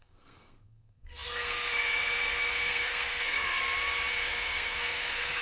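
Bosch plunge router switched on about a second in, spinning up to a steady high whine. It runs while plunging all the way through the solid-wood backsplat at the centre of each inlay-pocket opening, boring registration holes through the template.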